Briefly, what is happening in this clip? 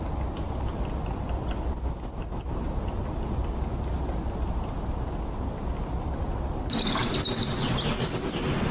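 Small birds chirping: short, high-pitched chirps and trills over a low, steady background.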